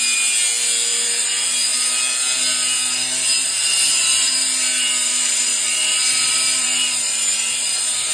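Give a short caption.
Angle grinder cutting into the steel shell of a small compressor, its motor whining with a pitch that sags and recovers under load over a hiss of abrasive on metal.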